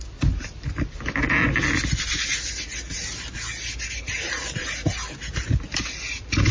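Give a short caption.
Hands pressing and rubbing a sheet of paper card against a silicone craft sheet to lift an inked stamp image: paper rubbing and scraping, with a couple of sharp knocks.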